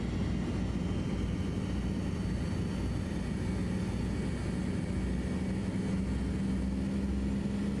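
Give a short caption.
The Lisunov Li-2's twin Shvetsov ASh-62IR nine-cylinder radial engines and propellers droning steadily, heard from inside the cabin in flight.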